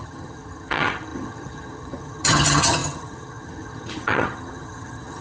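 Kitchenware knocking against a stainless steel pot: two sharp knocks about three seconds apart, with a brief clatter between them.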